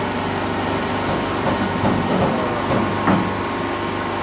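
A steady low mechanical hum of a running motor, even throughout.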